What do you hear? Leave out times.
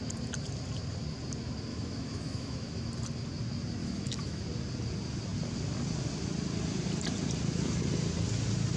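Steady outdoor background noise.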